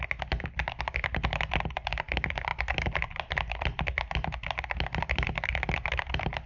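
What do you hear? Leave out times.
Fast typing on a TM680 mechanical keyboard modded with a polycarbonate plate, PE foam, tape and case foam, fitted with lubed Gateron black clear/black switches and XDA-profile dye-sub keycaps about 1.5 mm thick: a dense run of key clicks.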